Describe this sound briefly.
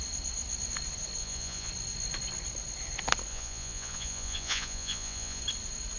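Insects trilling steadily in a high, even buzz, with scattered light taps and a low rumble.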